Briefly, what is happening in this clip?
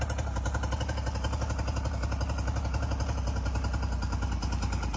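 Mercury 90 hp outboard motor running steadily with a fast, even firing pulse, run out of the water on a garden-hose flush. Its water pump is pushing cooling water again now that dirt has been cleared out of the telltale.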